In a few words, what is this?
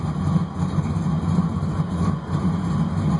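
car engine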